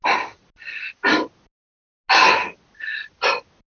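Heavy breathing of a man doing press-ups: six short, hard breaths in and out, the loudest about halfway through.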